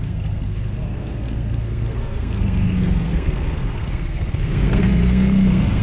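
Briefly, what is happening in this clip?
Footsteps walking along a narrow concrete alley.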